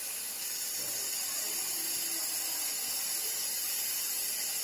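Water running steadily from a washbasin tap into a plastic bag held in the sink, filling the bag.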